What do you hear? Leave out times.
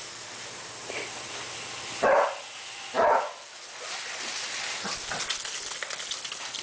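Terrier barking.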